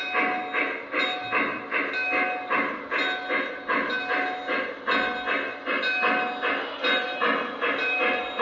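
Lionel Western Maryland Shay model locomotive's sound system chuffing in an even rhythm, about two to three chuffs a second, as the O-gauge train runs slowly along the track.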